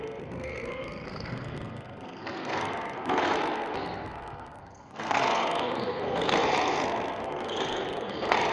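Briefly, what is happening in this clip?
Squash rally: a squash ball is struck by rackets and smacks off the front and side walls in a quick, uneven series of sharp hits.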